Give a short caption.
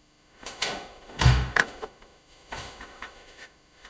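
Scattered knocks and clicks of hands and hardware handled under a washbasin cabinet.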